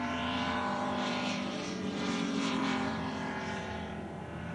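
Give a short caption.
Biplane's propeller engine running through an aerobatic sequence.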